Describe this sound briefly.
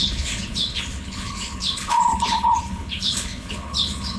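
Zebra dove (perkutut) cooing in short, rolling phrases.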